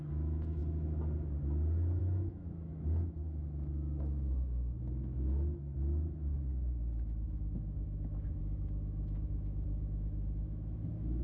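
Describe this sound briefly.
Jeep CJ5 engine running at low revs as it crawls over a rocky creek bed, its note rising and falling with the throttle several times.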